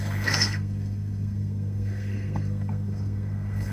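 Steady low electrical hum, with a short soft hiss like a breath about half a second in.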